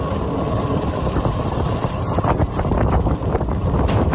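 Wind buffeting the microphone while riding on an open moving vehicle, over a steady rumble with frequent rattles.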